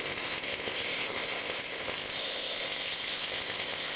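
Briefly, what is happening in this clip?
Angle grinder cutting into the steel casing of a washing machine's spin-dryer motor, grinding off the four bolts that hold the motor together so it can be opened.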